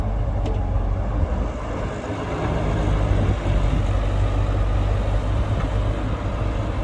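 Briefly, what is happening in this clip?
Heavy earthmoving machinery's diesel engine running steadily.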